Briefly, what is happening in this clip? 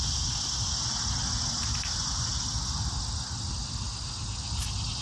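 Steady high chirring of crickets and other insects.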